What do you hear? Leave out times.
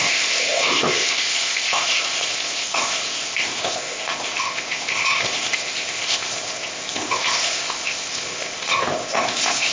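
Fried pointed gourd (patol) pieces sizzling in hot oil in a kadai, with a metal spatula scraping and tapping against the pan now and then as they are turned and lifted out. The pieces are done frying.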